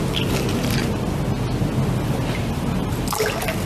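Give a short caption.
Canal water dripping and sloshing around a magnet-fishing magnet and its catch held at the waterline.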